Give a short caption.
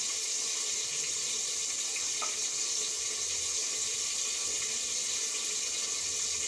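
Water running steadily into a steel bowl as raw chicken is washed by hand.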